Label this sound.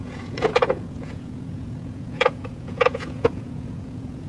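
nail lamp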